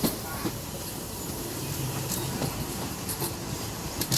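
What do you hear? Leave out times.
Passenger train running along the track, heard at an open carriage window: a steady low rumble from the wheels and running gear, with sharp clacks scattered through it as the wheels pass over rail joints.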